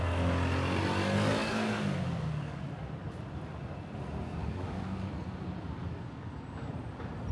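A motor vehicle passes close by: its engine grows loud, peaks about one and a half seconds in and drops in pitch as it moves away. Steady street traffic noise follows.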